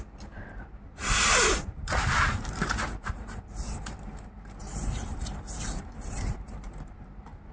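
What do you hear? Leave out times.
Hand crunching and squeezing crushed naphthalene mothball granules in a plastic tub: a gritty crackle in repeated short bursts, a few of them louder.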